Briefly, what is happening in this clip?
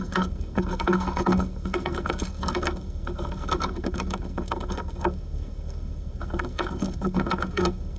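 Hamster crunching and chewing a cicada.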